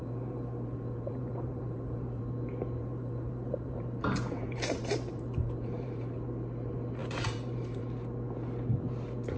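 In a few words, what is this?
room tone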